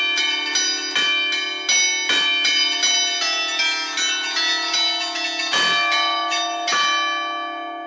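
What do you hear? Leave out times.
Five church bells in D, cast by Barigozzi in 1952, struck by hand from a wooden baton keyboard that pulls their clappers against the hanging bells.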